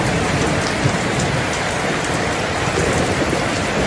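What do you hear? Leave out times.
Heavy rain pouring down steadily, with low rolling thunder swelling up and fading away several times.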